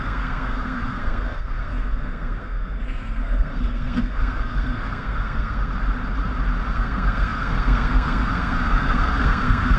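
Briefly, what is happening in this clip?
Wind rushing over the microphone and longboard wheels rolling on asphalt at speed during a downhill run: a steady rush with a deep rumble beneath, swelling a little over the run.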